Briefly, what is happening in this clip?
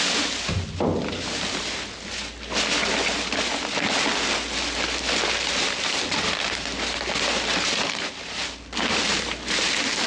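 Plastic garbage bags and paper trash rustling and crinkling as gloved hands dig through them, close to the microphone, with a few brief pauses.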